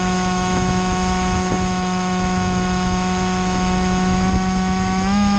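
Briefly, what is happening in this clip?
Radio-controlled model aircraft's motor and propeller whining steadily in flight, heard from its onboard camera.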